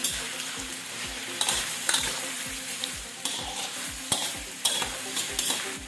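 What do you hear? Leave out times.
Diced potatoes, carrots and red bell pepper sizzling in hot oil in a stainless steel wok.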